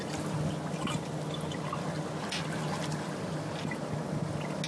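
Water trickling and lapping against a slowly moving sailing boat's hull in light wind, with small irregular drips and splashes. A steady low hum runs underneath.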